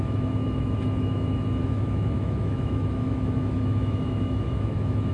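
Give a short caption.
Steady jet-airliner cabin noise in flight: a loud, unbroken drone of the engines and rushing air, with a few faint steady whining tones above it.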